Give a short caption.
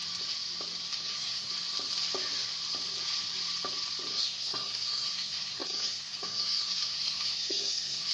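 Food sizzling steadily in hot oil in an aluminium pan, stirred with a wooden spatula that scrapes and knocks against the metal in short, irregular ticks.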